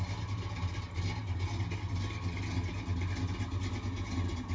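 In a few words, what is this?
car engine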